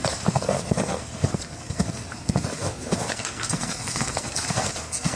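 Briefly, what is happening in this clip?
Hoofbeats of a horse cantering loose on a sand surface, an uneven run of soft strikes.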